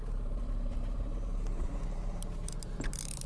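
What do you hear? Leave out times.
Boat outboard motor running steadily at trolling speed, an even low hum.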